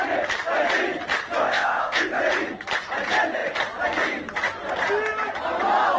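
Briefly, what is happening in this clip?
A crowd of protesters chanting together in a loud, rhythmic call.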